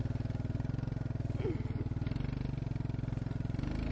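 Four-wheeler (ATV) engine running steadily under way with a fast low pulse, towing a rider on a sled.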